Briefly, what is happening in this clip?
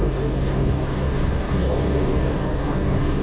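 Agusta AW119 helicopter running steadily with its main rotor at near full speed (97% rotor rpm). The single turboshaft engine's whine and the four-blade rotor's low beat are heard from inside the cockpit with the doors open.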